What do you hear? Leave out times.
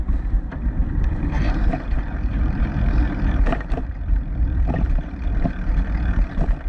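Low wind rumble and riding noise picked up by a bicycle-mounted camera rolling along a concrete sidewalk.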